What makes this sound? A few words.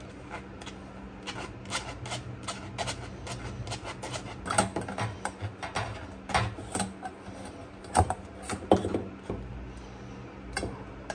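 potato masher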